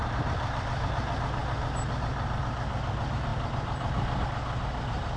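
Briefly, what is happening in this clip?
Diesel engine of a Tadano TG500M truck crane running steadily as the crane drives slowly across gravel.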